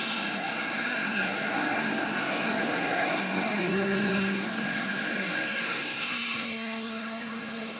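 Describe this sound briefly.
Manipulator-mounted abrasive disc grinder grinding a rusty metal casting: a continuous harsh grinding over a steady hum, swelling and easing as the disc is worked along the metal.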